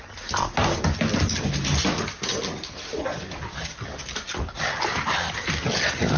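French bulldog puppies snorting in play, a pig-like sound, with a few sharp knocks, the loudest about half a second in.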